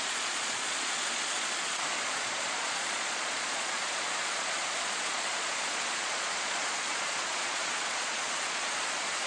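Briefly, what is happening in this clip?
Water from an overflowing dam rushing down a concrete spillway chute and churning into the plunge pool at its foot: a steady, unbroken rush of white water.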